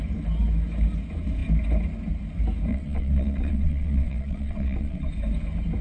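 Wind buffeting the camera's microphone: an uneven low rumble that swells and eases, with a faint steady hum beneath it.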